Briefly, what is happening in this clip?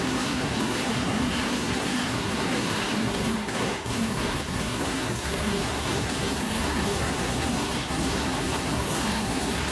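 Plymouth 440 big-block V8 in a 1970 Cuda drag car idling steadily and loudly, on its first run since being rebuilt after breaking a connecting rod.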